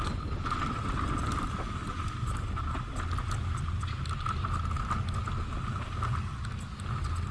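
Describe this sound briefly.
Mountain bike descending a dirt and gravel trail at speed, heard from a camera on the rider: a heavy wind rumble on the microphone and tyre noise, with small clicks and rattles from the bike and loose stones.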